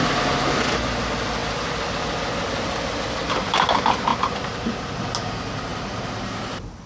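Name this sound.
truck engine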